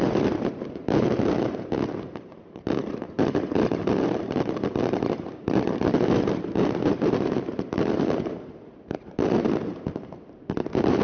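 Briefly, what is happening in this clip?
Daylight fireworks battery: aerial shells and firecrackers bursting in rapid, overlapping bangs and crackles. The bangs come in waves.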